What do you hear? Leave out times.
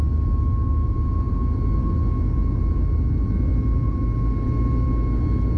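CFM LEAP-1B turbofan engine of a Boeing 737 MAX at takeoff thrust, heard from inside the cabin over the wing. It makes a steady deep roar with a steady high whine on top, through the takeoff roll and liftoff.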